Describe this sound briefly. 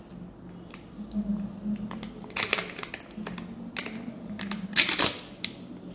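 A Kinder Joy egg being opened by hand: its foil-and-plastic wrapper and the foil seal on the plastic cream tray crinkle, crackle and tear, with sharp irregular clicks and taps from the plastic shell being handled.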